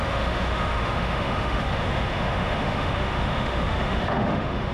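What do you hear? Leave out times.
Caterpillar C13 diesel of a Kenworth T800 dump truck started with the key and running, heard from inside the cab.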